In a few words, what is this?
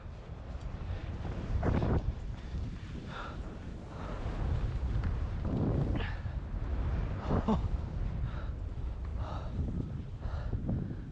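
skiing wind noise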